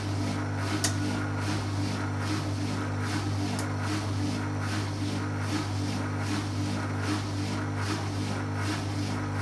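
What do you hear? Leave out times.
Beko BKY 2317 B washing machine's drain pump running with a steady low hum while the drum stands still, emptying water between stages of the wash program.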